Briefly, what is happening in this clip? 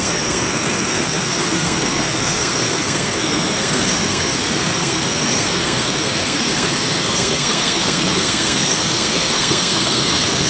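A steady chorus of insects, a continuous high-pitched drone.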